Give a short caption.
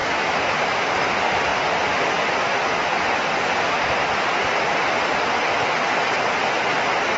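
Steady rush of a shallow, stony river flowing.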